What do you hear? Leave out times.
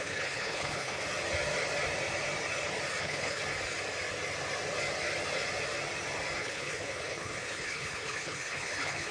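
Handheld hair dryer blowing steadily.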